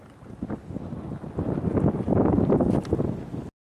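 Wind buffeting the camera's microphone in irregular gusts, building to its loudest about two to three seconds in, then cutting off suddenly near the end.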